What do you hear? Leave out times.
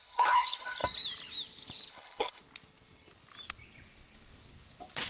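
A handful of sharp knocks and clatters from firewood and a metal Dutch oven being handled on a stacked-brick stove.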